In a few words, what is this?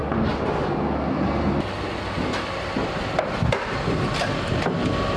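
footsteps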